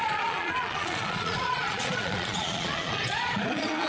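Basketball bouncing on a hardwood gym court during a game, with players' voices and shouts.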